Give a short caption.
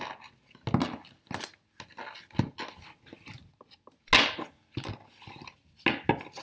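A Golden Universal Tarot deck shuffled by hand: a quick, irregular run of cards sliding and snapping against each other.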